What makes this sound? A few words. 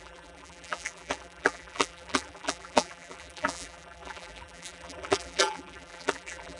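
clicks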